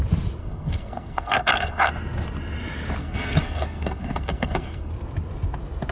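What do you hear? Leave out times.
Scattered small clicks, taps and light rattles of loose screws and a plastic-and-rubber shift boot trim frame being handled and worked up out of a truck's centre console.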